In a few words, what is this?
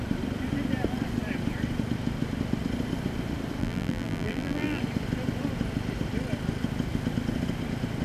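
motorcycle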